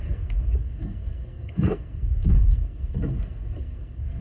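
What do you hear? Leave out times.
Thin metal tools scraping and clicking inside a metal dipstick tube, probing for a broken-off dipstick stuck inside: a run of irregular sharp clicks.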